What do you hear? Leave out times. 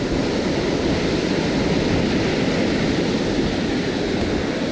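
Rushing river water: a steady, unbroken rush of fast-flowing current.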